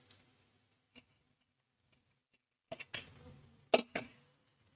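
A few sharp clicks and knocks, about five in the last two seconds, as a mixer-grinder jar is handled and set down on a hard countertop. Before them there is almost nothing to hear.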